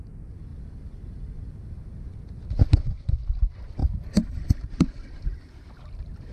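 Steady low wind rumble on the microphone, then, as a fish is hooked, a quick run of about eight sharp knocks and clicks over two to three seconds: the spinning reel and gloved hand bumping and rubbing against the loosely strapped chest-mounted camera.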